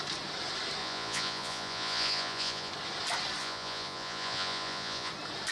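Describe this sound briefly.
Koi taking food at the pond surface, with scattered sharp splashes and slurps, over a steady rushing hiss.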